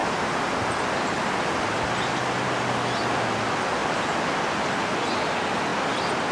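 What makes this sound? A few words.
outdoor ambience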